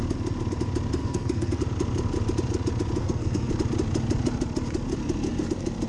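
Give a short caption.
Two-stroke dirt bike engine running under load as the bike rides a trail, the note holding fairly steady with small rises and falls in revs.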